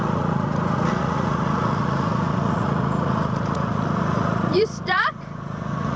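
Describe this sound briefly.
Unmodified riding lawn tractor with a hydrostatic transmission, its engine running steadily under load as it drives through deep mud ruts.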